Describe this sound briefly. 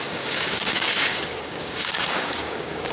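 Slalom skis scraping across hard snow.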